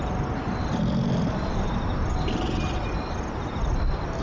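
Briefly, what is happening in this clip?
Domestic cat purring steadily.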